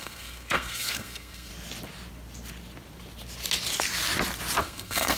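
Paper rustling and crackling as the pages of an old book are handled and turned, mostly in the second half. There is a single sharp click under a second in.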